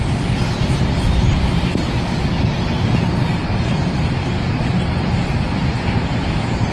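Steady outdoor background rumble with no distinct calls standing out, and one light knock about two seconds in.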